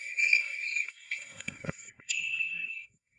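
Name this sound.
cricket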